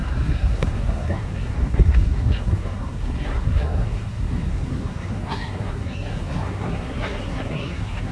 Norrmjöle. Beach scene.
Beach scene. Children. Lesser Plover. Gulls. Talking. Reading (page-turning). Motor-boat keynote in background.